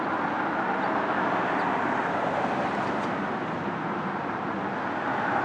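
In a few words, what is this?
traffic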